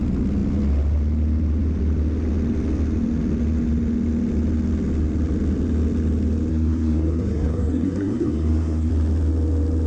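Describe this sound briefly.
Cessna 140A's Continental C-90 engine and propeller running at high power through a takeoff roll on grass and lift-off, steady and loud. Wind and airflow rush over the wing-mounted microphone.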